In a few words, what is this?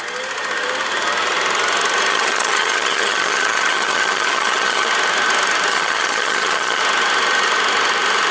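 film projector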